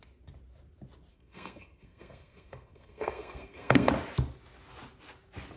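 A wooden cutting board being handled as double-sided tape is stuck to it: quiet rubbing and small taps, then a louder scrape and a wooden knock about three and a half seconds in as the board is flipped and set down on a plywood surface.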